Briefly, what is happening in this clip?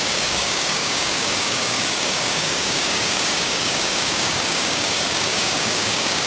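Waterfall plunging into a pool: a steady, even rush of falling water.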